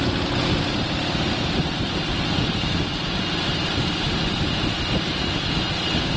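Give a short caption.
Steady engine and road noise of a vehicle under way at cruising speed.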